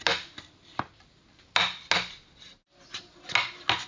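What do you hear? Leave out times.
Chickens clucking: many short, sharp calls and knocks in quick succession.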